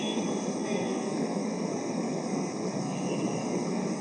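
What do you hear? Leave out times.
Steady hiss of background noise from the live-stream audio.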